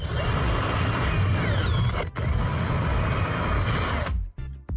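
Electric drill running with its twist bit boring through a plastic jar lid, with a brief stop about two seconds in. The drill stops a little before the end.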